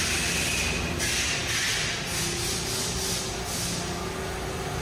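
Running machine-shop machinery: a steady low hum, with a faint steady tone joining about two and a half seconds in. Over it come bursts of hissing that speed up to about four a second, then die away about four seconds in.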